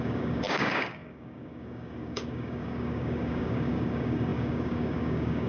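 A single .22 LR shot from a Derya TM22 semi-automatic rifle, with a short echo off the walls of a small indoor range. A faint click comes about a second and a half later, over a steady low hum.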